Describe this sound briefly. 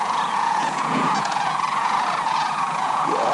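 Large flocks of sandhill cranes calling as they fly overhead: a continuous chorus of many overlapping calls.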